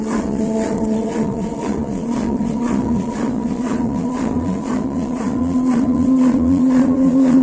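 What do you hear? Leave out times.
LG F4DV509S0E washer-dryer running an empty spin cycle with its top panel off, the drum speeding up: a motor whine that rises slowly in pitch, over a soft, regular pulsing.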